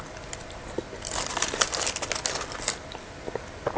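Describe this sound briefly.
Crunchy French fries being bitten and chewed close to the microphone.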